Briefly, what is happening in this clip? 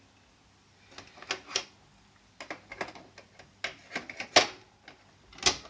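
Cassette transport keys and mechanism of a Sharp GF 525 double-cassette boombox being worked by hand: a series of sharp mechanical clicks and clunks.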